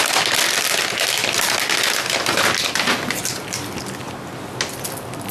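Metallic anti-static bag crinkling and crackling as a graphics card is slid out of it, dying down after about three seconds.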